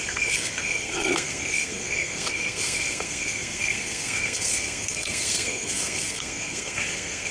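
A cricket chirping steadily, about three short chirps a second, fading near the end. Faint rustles and clicks of someone shifting about inside a tent run underneath.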